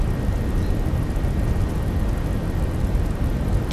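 Steady low-pitched background noise with no distinct events, the room and microphone noise of a voice-over recording between phrases.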